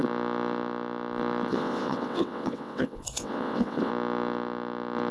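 Old analogue radio giving out a steady electrical hum, with scattered clicks and crackles as its dial is tuned; the loudest crackle comes about three seconds in.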